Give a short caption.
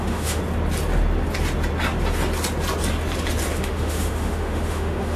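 Utensils clinking and tapping against a cheesecake box and plates while a slice of frozen cheesecake is cut and served.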